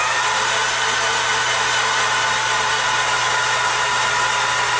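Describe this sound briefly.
Starter motor cranking a remanufactured 1999 Honda Civic engine with the spark plugs removed, so it spins freely with no compression, a steady even whir. The engine is being turned over to circulate oil and build oil pressure before its first start.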